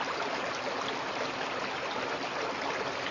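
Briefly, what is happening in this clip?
Small shallow creek flowing over stones, a steady rush of running water with small splashy flickers in it.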